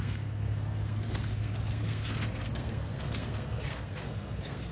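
Toyota FJ Cruiser's V6 engine running low and steady as the truck crawls up a rutted dirt trail, with irregular crunching footsteps on dry leaves and dirt.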